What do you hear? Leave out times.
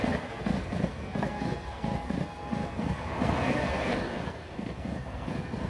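Indian Railways express coaches passing close by at speed, their wheels clattering rhythmically over the rail joints.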